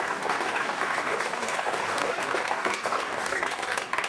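A small group of people applauding, a dense run of hand claps that dies down near the end.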